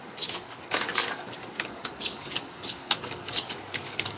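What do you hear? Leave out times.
Irregular clicks, taps and scrabbling of Ragdoll kittens' claws and paws on a wooden cat tree and its shelves as they climb and play, with a few short high chirps among them.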